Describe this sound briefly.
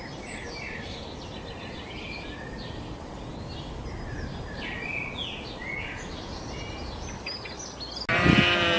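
Small birds chirping and calling over a steady outdoor background hiss.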